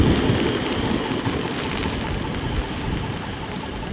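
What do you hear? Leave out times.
Tram running along the track.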